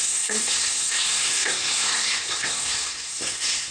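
Risotto rice sizzling in a stainless steel skillet as it absorbs a ladleful of stock, stirred with a wooden spoon that scrapes and taps against the pan now and then over a steady hiss.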